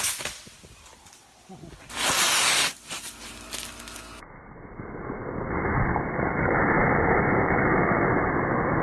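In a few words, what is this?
liquid nitrogen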